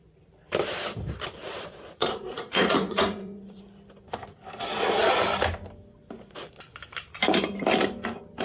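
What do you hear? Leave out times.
Handling noises from a plastic paper trimmer and a metal mitre fence: scattered clicks and knocks.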